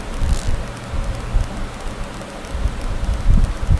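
Ground firework fountain (a 4-in-1 fountain) spraying sparks with a steady rushing noise, over uneven low rumbles of wind on the microphone.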